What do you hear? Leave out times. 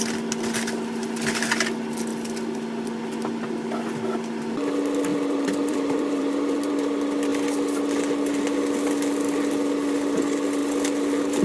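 Fingers rubbing and pressing transfer-vinyl lettering onto a clear plastic bubble balloon: light, scattered scratching and tapping sounds.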